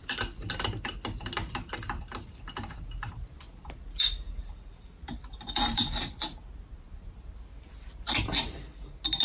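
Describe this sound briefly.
Metal tools clicking and clinking against a steel gear puller as a tommy bar and an adjustable spanner are fitted to its forcing screw, to draw the pulley off a washing-machine motor. A run of light clicks gives way to sharper clinks a few times.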